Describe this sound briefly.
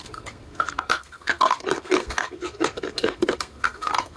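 Close-up crunching and chewing of grey baked clay bars: dense, sharp crackles from a full mouth.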